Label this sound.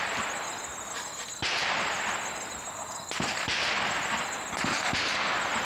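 gunshot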